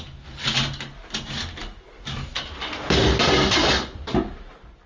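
Knocks and clatter of things being handled at a bathtub, a plastic colander among them, with a louder rattle lasting about a second a little past the middle.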